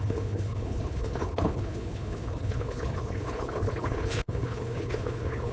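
Goto, a rice porridge, simmering in a pot: a steady low bubbling with small pops, and a brief knock about a second in. The sound cuts out for an instant about four seconds in.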